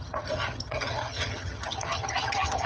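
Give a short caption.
Eggs sizzling and crackling in a nonstick frying pan while a wooden spoon stirs and scrapes through them, with a few sharper knocks of the spoon against the pan.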